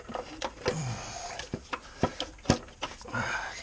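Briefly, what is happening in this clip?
Scattered clicks, knocks and clinks of a Ford 5.4 3V valve cover being wiggled and pried loose by hand in the engine bay.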